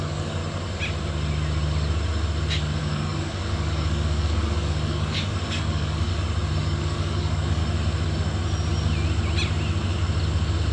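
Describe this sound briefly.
WDP4B diesel-electric locomotive's 16-cylinder two-stroke diesel engine running steadily with a deep, even hum as the locomotive approaches.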